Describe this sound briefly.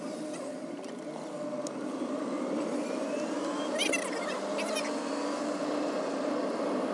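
Car engine and road noise heard from inside the moving car's cabin, a steady hum.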